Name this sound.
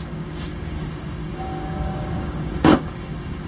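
knock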